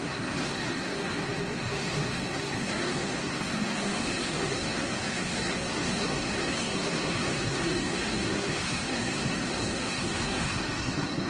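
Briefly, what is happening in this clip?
Brewery bottle conveyor running.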